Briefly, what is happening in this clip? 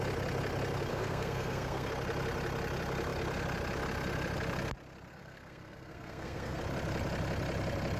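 Zetor 16245 Turbo tractor's six-cylinder turbo diesel idling steadily.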